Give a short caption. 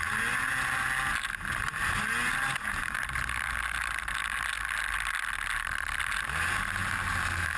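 Snowmobile engine running, revving up and falling back again and again as it rides through powder. Under it runs a constant rattle of unknown cause.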